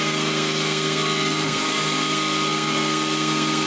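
An Ultimaker 2+ 3D printer running a print: a steady machine hum of motors and fan with several steady tones, which wobble briefly a little under two seconds in.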